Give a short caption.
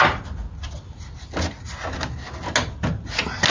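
Old plastic retaining clips on a Ford F150's header panel being snapped and pried out with a small tool: a string of irregular sharp cracks, clicks and plastic knocks.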